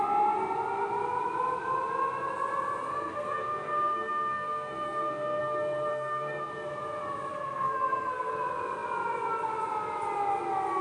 Sound effects > Other mechanisms, engines, machines
Raw recording of a civil defense siren. Recorded on a phone in Belgorod on 06/26/2025.
air-raid, alarm, alert, civil, defence, defense, siren, warning